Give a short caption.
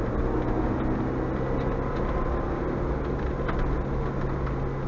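Suzuki Jimny's four-cylinder engine and tyres droning steadily on a gravel road, heard from inside the cab, with occasional sharp ticks.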